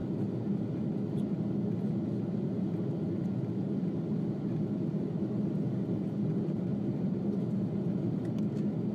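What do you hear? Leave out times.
Steady cabin noise of an Airbus A330-200 in flight: a constant low drone of the engines and airflow heard inside the passenger cabin, with no change in pitch or level.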